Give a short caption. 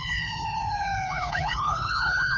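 Emergency-vehicle siren played from a smartphone.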